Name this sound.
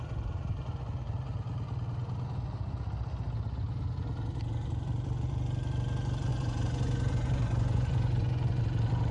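motorcycle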